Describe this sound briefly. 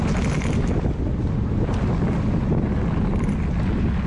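Heavy wind buffeting on a helmet or action camera's microphone while a mountain bike descends fast on a dirt trail: a steady low rumble, with scattered sharp clicks and knocks from the bike over rough ground.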